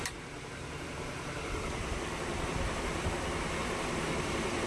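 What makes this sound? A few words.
switch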